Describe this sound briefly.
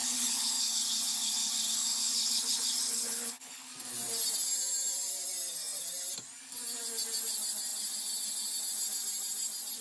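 Angle grinder grinding a steel hammer head: a steady high hiss of abrasive on steel over the grinder motor's whine.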